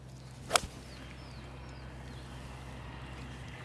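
A golf club striking a ball once on a full swing, a single sharp click about three-quarters of a second in.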